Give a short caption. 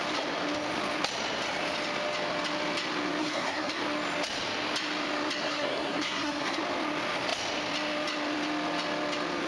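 800-ton hot forging hydraulic press at work.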